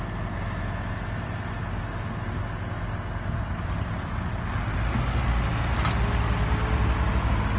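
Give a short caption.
Farm tractor diesel engines running under load while hauling a heavy trailer of sugarcane.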